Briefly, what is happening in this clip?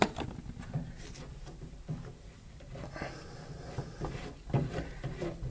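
Scattered clicks, knocks and rubbing as a washing machine's threaded levelling foot and its lock nut are handled and turned by hand.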